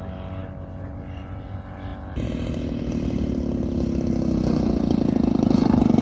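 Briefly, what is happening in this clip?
Radio-controlled scale model aeroplane's engine flying past, its pitch falling as it goes by and fading into the distance.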